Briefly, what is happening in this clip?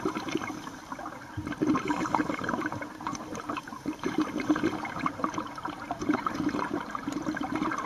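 Scuba diver breathing through a regulator underwater.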